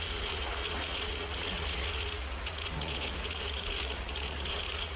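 Dosimeter crackling densely and steadily over a low hum in a TV drama soundtrack, cutting off suddenly near the end.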